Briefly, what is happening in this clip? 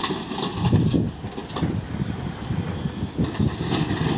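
Caterpillar 320D3 excavator running under load while loading broken rock into a dump truck, with the rock crashing and rumbling into the truck's steel body in several loud bursts over the steady drone of the diesel engine and hydraulics.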